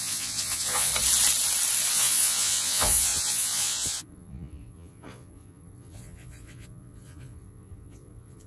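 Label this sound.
frying meat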